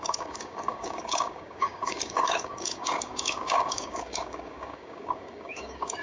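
Electric bike rattling and clinking lightly as it rolls over bumpy beach sand, with many irregular small metallic clicks.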